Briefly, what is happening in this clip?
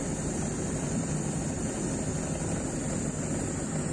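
Combine harvester running steadily, its unloading auger pouring threshed wheat grain into a tractor trolley: a loud machine drone with a constant high hiss.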